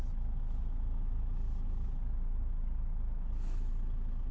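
Articulated lorry's diesel engine running steadily at low revs, heard inside the cab while reversing, with short faint hisses and a louder air hiss about three and a half seconds in.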